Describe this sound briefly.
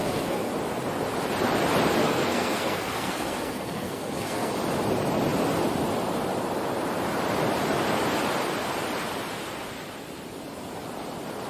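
Small waves washing onto a sandy beach.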